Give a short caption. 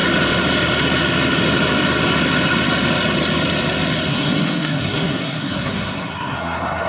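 Tractor engine and PTO-driven Krone V 150 XC variable-chamber round baler running steadily at work: a dense mechanical hum with a few sharp clicks.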